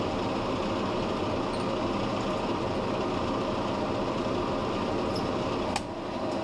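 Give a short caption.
Drill press running steadily while a brad point bit bores into a plywood jig block.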